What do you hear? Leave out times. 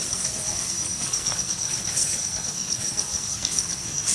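An insect trilling steadily: one high, rapidly pulsing note. Several brief scuffs or rustles sound over it.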